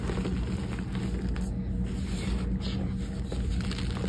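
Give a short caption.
Hands crumbling and rubbing reformed gym chalk into powder.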